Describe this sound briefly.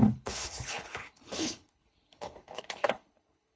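Paper and cardstock being handled and pressed down on a scoring board.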